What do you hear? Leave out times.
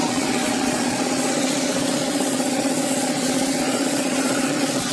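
Compressed-air paint spray gun hissing steadily as it sprays a car body panel, over a steady low hum.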